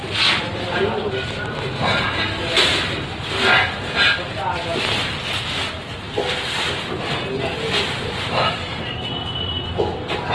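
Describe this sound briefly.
Indistinct voices talking in the background over a low steady hum.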